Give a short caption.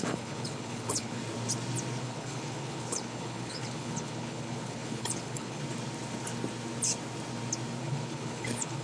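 Many short, high-pitched squeaks, each falling in pitch and scattered irregularly, from a pinkie mouse being bitten and eaten by a yearling box turtle.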